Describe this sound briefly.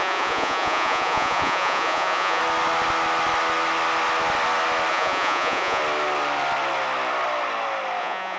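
Rotax 582 two-stroke engine of a 1995 Ultravia Pelican ultralight running on the ground.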